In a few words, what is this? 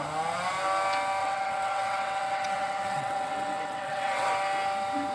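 motor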